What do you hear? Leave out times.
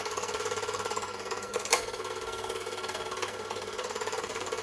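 Super 8 film projector running: a steady mechanical whir and clatter with a constant hum.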